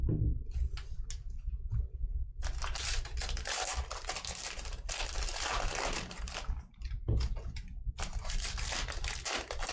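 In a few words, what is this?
foil wrapper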